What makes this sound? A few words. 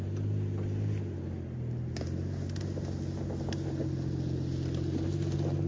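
pickup truck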